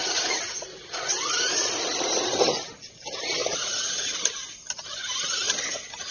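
Small electric motors of toy RC 4x4 trucks whining as they drive over gravel, with a brief rise and fall in pitch about half a second in.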